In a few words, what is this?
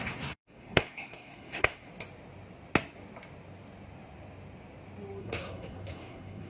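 spoon and bowl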